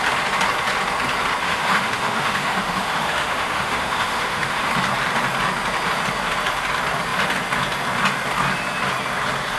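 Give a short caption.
Roco HO-scale model train running on sectional track: a faint, steady rolling sound with scattered light clicks of the wheels over the rail joints.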